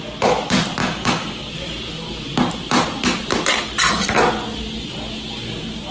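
Metal knife clinking and scraping against the sides of an aluminium baking pan while cutting a soft bread roll free: a run of sharp taps, about four in quick succession, then after a short pause about seven more.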